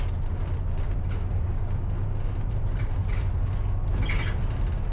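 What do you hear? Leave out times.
Bus driving along a road: a steady low engine and road rumble with frequent irregular rattling and clicking of loose fittings.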